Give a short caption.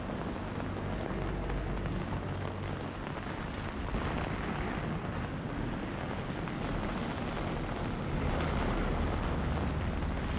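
Steady rain falling on the street, an even hiss with many fine drop ticks.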